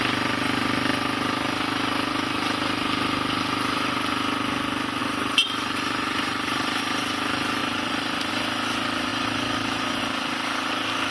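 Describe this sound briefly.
Engine of the camera's chase motorbike running steadily at an even speed.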